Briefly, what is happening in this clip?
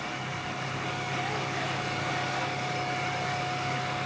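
Fire truck engine running steadily at a constant speed, with a thin steady whine above the drone, as the aerial ladder works a water stream.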